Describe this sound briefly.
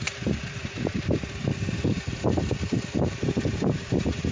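Handling noise.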